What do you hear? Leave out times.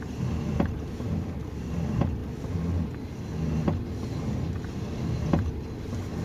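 Steering column of a 2019 Toyota Rush clicking and knocking as the wheel is turned from lock to lock, over the steady hum of the idling engine.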